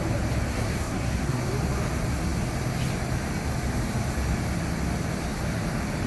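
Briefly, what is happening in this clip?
Machinery of a honeycomb cooling pad production line running steadily: a constant low hum under an even hiss.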